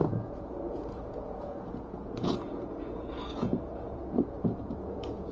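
A thin metal pick scraping and clicking against the metal ferrule and wooden handle of an old screwdriver as it is worked loose. There are several sharp little clicks spread through, among fainter scraping.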